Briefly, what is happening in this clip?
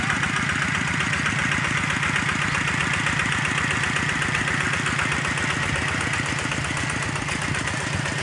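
Two-wheel walking tractor's single-cylinder diesel engine running steadily as it ploughs.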